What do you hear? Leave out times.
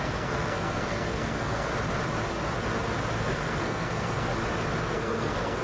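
R160B subway car with Siemens propulsion running on the rails: a steady loud rumble of wheels and car noise.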